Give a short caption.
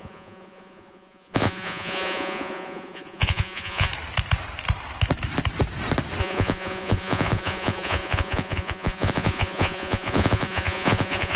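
Fireworks finale. Two single aerial shell bursts, each with a long fading echo.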